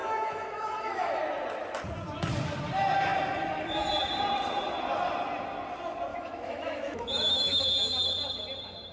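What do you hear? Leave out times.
Futsal being played on a hard indoor court: the ball thuds as it is kicked and bounces, and players and onlookers shout.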